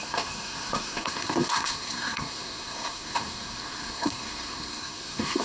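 Irregular light clicks and taps from kittens playing with a shoe on a tiled floor, with two sharper clicks about a second and a half and two seconds in.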